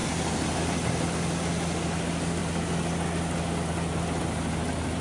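Tractor-powered Chaany-2100 straw reaper running steadily, turning stubble into chopped straw and blowing it through its delivery pipe. A constant low engine hum over an even rushing noise, with no change in speed.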